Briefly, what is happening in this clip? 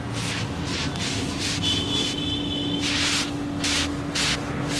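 Hands rubbing and kneading over a towel-covered back and shoulders during a massage.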